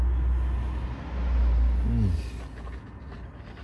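Road traffic: the low rumble of a vehicle passing on the busy road, fading away about two and a half seconds in.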